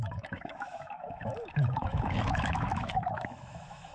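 Underwater gurgling of a scuba diver's exhaled bubbles leaving the regulator, swelling into a long burst about two seconds in and easing off near the end.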